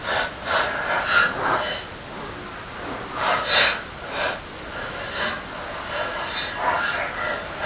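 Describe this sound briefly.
Scattered short clicks, taps and clinks of hand work on the cutting disc and blades of a Honda HR216 lawn mower tipped on its side, as the blades are changed.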